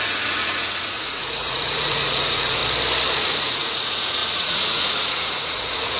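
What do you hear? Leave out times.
Band sawmill machinery running steadily with a hum and a high whine.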